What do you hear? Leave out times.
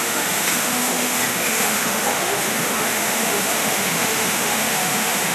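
Steady hiss and splash of an indoor floor fountain's water jets, under the murmur of a crowd.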